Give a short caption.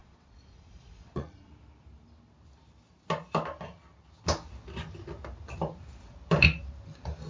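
Handsaw cutting across a beech mallet-handle blank, sawing the tenon shoulders with fast, even strokes.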